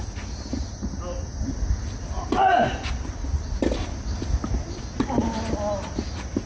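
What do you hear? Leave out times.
Tennis ball struck by rackets and bouncing on a hard court during a doubles rally: a string of sharp pops.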